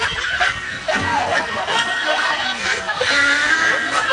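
People snickering and chuckling: laughter, most likely a laugh track laid over the clip.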